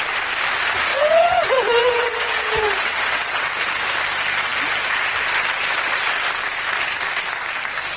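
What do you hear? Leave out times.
A woman lets out a high, rising wail of exaggerated mock crying.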